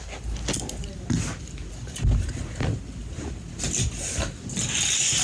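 Handling noise from a child moving about on carpet among plastic Hot Wheels track pieces: scattered light knocks and bumps, then a rustle that builds near the end and stops with a thump.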